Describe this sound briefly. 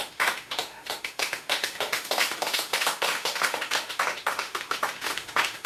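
Applause from a small group of people: many quick, uneven hand claps overlapping, starting abruptly.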